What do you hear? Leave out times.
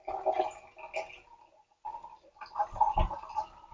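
Ninja Thirsti drink system dispensing sparkling water into a glass.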